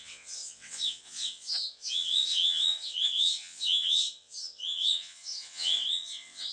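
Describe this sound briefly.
Small birds chirping and singing: many short, high chirps.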